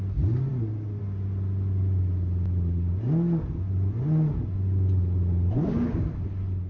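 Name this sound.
car engine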